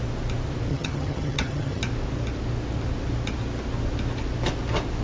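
Light, irregular clicks and ticks of a small metal putty knife against a wooden rifle stock as filler is pressed into sunken dowel spots, about two a second, with the sharpest click just before the end. A steady low hum runs underneath.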